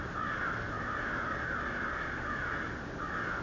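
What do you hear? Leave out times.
Crows cawing.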